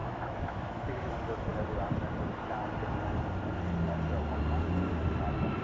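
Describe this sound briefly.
Jet airliner engines at takeoff power, a loud steady rush.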